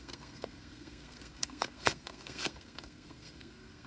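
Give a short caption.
Zipper of a holographic plastic pouch being worked open by hand: scattered short clicks and rasps from the zipper and its metal pull.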